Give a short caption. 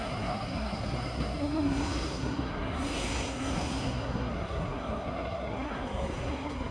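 Sofia Metro train heard from inside the car while running between stations: a steady rumble of wheels on the rails under a whine from the motors.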